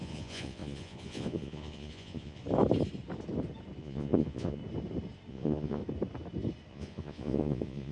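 Intermodal freight train's container wagons rolling past at close range: an uneven clatter and rumble of steel wheels on the rails, with louder knocks about two and a half seconds in and again near the end.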